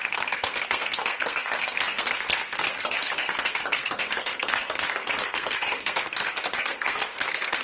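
Audience clapping loudly and steadily, a dense patter of many hands.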